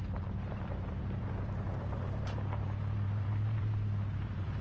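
Vehicle engine running steadily while driving on a dirt forest road, a low drone that swells a little past the middle, with a few brief clicks and rattles.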